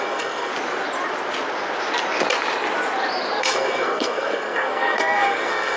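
Four short, sharp knocks at uneven intervals through the middle, the first two the loudest, over a steady hiss.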